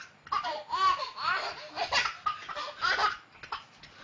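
A toddler laughing hard, in several bursts of high-pitched belly laughter that die down about three and a half seconds in.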